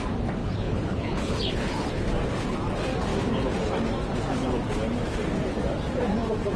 Lauben, Bern, Altstadt, Arkaden, Flanieren Richtung Zytglockenturm, Dialekt: Zytgloggeturm, Bärn du edle Schwyzer Stärn
Bern, Schweiz, 10 June